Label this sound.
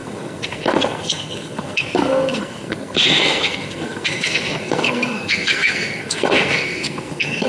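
tennis rally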